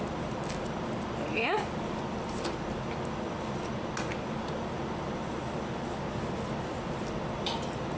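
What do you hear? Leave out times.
Steady whirring of a room air conditioner, with hands working soft polymer clay and peeling a thin plastic texture sheet off it.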